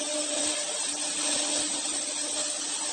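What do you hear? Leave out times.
Double-head AKM1325-2 CNC router with both spindles routing grooves into a wood board: a steady high hiss of cutting over an even machine whine.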